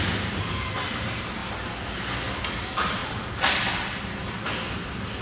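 Ice hockey play: four sharp hits over steady rink noise, one at the start, two close together about halfway through (the second the loudest), and one more shortly after.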